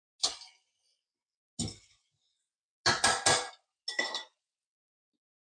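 Metal tongs knocking and clinking against a skillet in separate strikes: one, another, a quick pair, then a last ringing clink.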